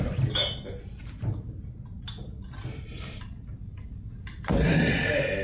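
Metal gym weights clanking down twice: a sharp clank right at the start and a louder one about three-quarters of the way through, each with a short metallic ring. Lighter knocks of equipment come in between.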